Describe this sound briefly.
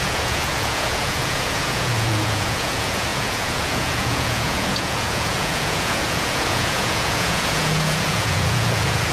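Steady rain falling: an even, unbroken hiss of noise.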